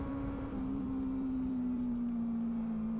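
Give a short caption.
Benelli TNT 600i's inline-four engine through an aftermarket IXIL exhaust, under way.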